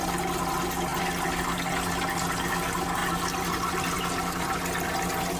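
Refrigerant flowing through the evaporator of a 1935 General Electric Monitor Top refrigerator running on propane: a steady rushing hiss over the steady low hum of the running unit.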